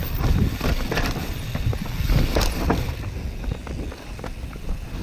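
2018 YT Tues downhill mountain bike riding fast over a rock slab, heard through a helmet GoPro: wind on the microphone and the rumble of tyres on rock, with frequent sharp clicks and rattles from the bike over the bumps.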